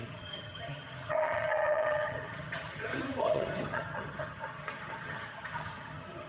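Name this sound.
dog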